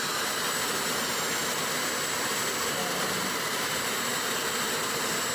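Dyson Supersonic hair dryer switched on, starting abruptly and then blowing steadily: a rushing airflow with a thin high whine over it.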